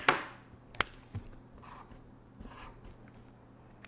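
A few sharp clicks and taps of felt-tip markers being uncapped, capped and set down on a tabletop, with faint scratching of a marker drawing on cardboard in between.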